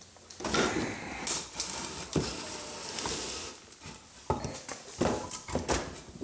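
A bare Honda CRF300L engine being set down, lifted and shifted about on a wooden box stand. Several knocks of metal casing on wood, with scraping and rustling between them.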